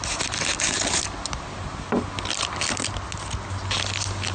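A My Little Pony blind bag's plastic foil wrapper crinkling and tearing as it is pulled open by hand, in a string of irregular sharp crackles.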